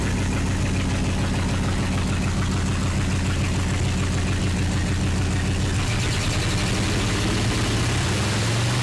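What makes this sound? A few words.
car engine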